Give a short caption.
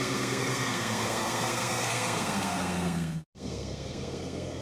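UAZ-469 off-road jeep engines working through mud.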